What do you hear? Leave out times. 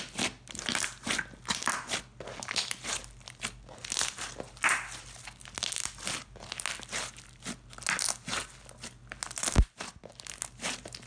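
Clear-based slime with glitter and small beads mixed in, stretched, folded and squeezed by hand, giving a string of sharp sticky pops and crackles.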